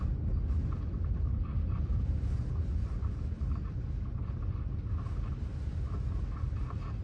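Strong gusty wind behind a passing cold front, heard from inside the building as a low, wavering rumble with faint, irregular ticking.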